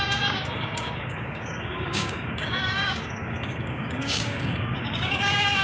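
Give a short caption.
Sirohi goats bleating.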